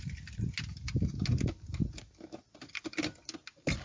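A bunch of car keys jangling and clinking as they are handled, in a run of irregular metallic clicks and rattles.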